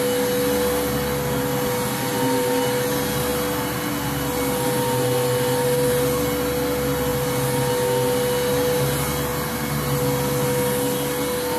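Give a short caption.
Bissell Lift-Off Revolution Turbo upright vacuum cleaner running on a carpeted rug: a steady motor whine over a constant rush of air.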